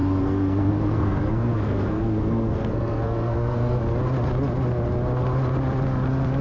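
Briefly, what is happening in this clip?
A vehicle engine running steadily while driving.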